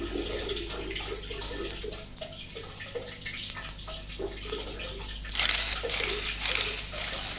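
Water dripping and splashing, with a run of louder splashing bursts from about five and a half seconds in, over a steady low hum.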